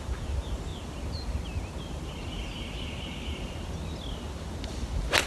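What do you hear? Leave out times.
A 4-iron striking a golf ball off the tee.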